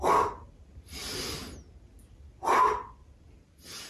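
A man breathing hard through push-ups: two short, forceful exhales about two and a half seconds apart, with a softer, longer inhale between them and a faint breath near the end.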